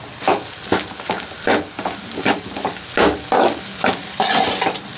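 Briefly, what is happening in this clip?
Slotted metal spatula scraping and stirring fried rice in an aluminium kadai, in quick irregular strokes, over a faint sizzle of frying.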